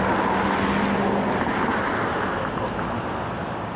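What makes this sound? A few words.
vehicle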